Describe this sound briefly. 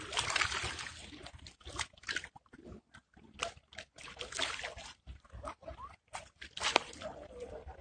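Small waves lapping and sloshing against shoreline rocks in irregular washes.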